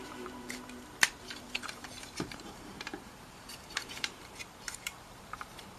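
Irregular small plastic clicks and taps from a Kotobukiya Hexa Gear Bulkarm α plastic model kit as its limbs and joints are handled and moved into a new pose, with one sharper click about a second in.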